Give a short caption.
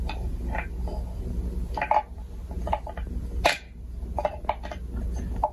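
Small wooden figures clicking and knocking against a wooden toy ark as they are handled.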